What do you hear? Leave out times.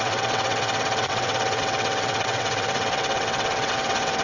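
Film projector running.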